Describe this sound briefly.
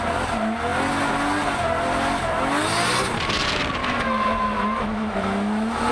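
Drift car heard from inside the cabin, its engine revving up and down again and again through a drift run over the hiss of sliding tyres.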